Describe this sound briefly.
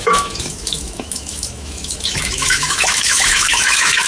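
Sorrel drink poured from a measuring jug through a fine-mesh strainer into a stainless steel pot.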